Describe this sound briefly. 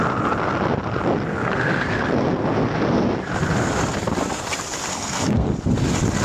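Wind buffeting the microphone of a camera carried by a skier on a fast downhill run, mixed with skis hissing and scraping over hard-packed groomed snow.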